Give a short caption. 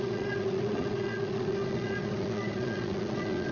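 Haas CNC vertical mill's spindle running with a steady whine while a 3/8-inch ball end mill makes finishing passes over an aluminium paintball marker body, with coolant spraying.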